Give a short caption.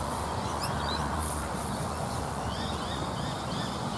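Outdoor garden ambience: many birds chirping and calling, over a steady low hum.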